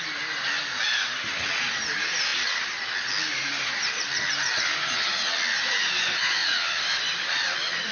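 Grey-headed gull breeding colony calling: a dense, steady chorus of many overlapping gull calls.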